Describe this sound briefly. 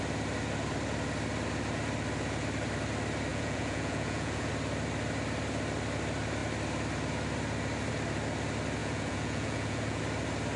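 Van's RV-7A light aircraft's piston engine and propeller running steadily in flight: an even low drone with a few held low tones and a wash of air noise over it.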